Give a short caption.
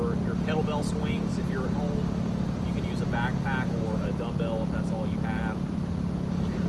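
A man talking over a steady low mechanical hum from outdoor air-conditioning condenser units.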